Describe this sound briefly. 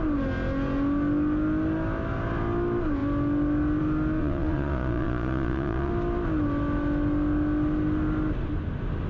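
Nissan R35 GT-R's twin-turbo V6 heard from inside the cabin on a full drag-strip pass.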